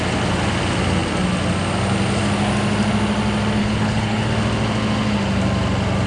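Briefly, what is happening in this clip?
Duramax turbo-diesel engine of a Humvee, with a custom 4-inch stainless exhaust, heard from inside the cab while driving.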